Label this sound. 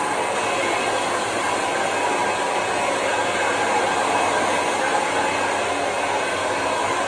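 hair dryer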